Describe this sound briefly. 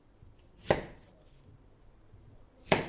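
Kitchen knife chopping thick white asparagus into chunks on a wooden cutting board.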